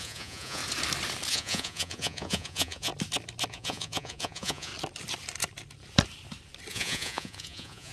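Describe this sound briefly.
Dry leaves, grass and loose gravel rustling and crackling as they are disturbed.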